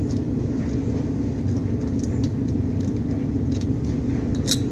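A screwdriver backing a Ruger M77 action screw out of the rifle stock: faint small metal clicks and scrapes, with one sharper click near the end, over a steady low background hum.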